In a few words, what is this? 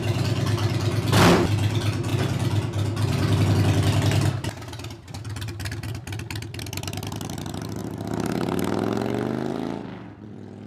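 motorcycle engine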